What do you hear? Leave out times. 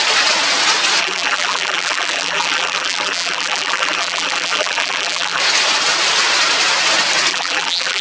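Steady background hiss.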